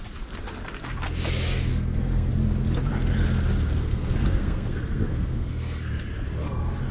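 A low, steady motor rumble sets in about half a second in and eases off near the end, with a brief rustle just after it starts.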